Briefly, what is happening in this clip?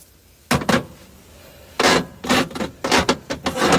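Spice jars being handled on a kitchen counter and shelf.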